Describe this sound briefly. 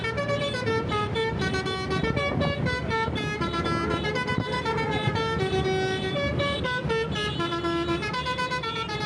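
Indonesian bus 'basuri' horn, a multi-trumpet air horn, playing a tune note by note in stepped pitches.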